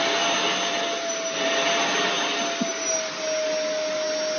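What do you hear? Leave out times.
Vacuum cleaner running, its wand worked against a cat's coat.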